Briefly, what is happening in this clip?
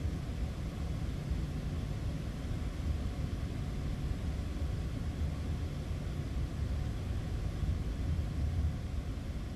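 Inside the cabin of a Boeing 777-200 taxiing at low engine thrust: a steady low rumble from its Rolls-Royce Trent engines and airframe, with no build-up of power.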